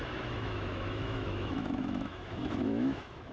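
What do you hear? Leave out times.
Off-road racing motorcycle engine revving up and down repeatedly as the bike is ridden hard through a trail section.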